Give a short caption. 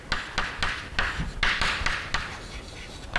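Chalk tapping and scratching on a chalkboard as words are written by hand: a quick, uneven run of sharp taps, each with a short scrape.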